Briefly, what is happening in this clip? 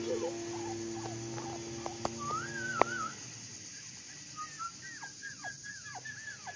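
Young cockapoo puppies whimpering and whining, many short high whines that rise and fall.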